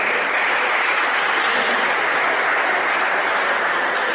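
Spectators applauding: a steady run of clapping that holds at an even level.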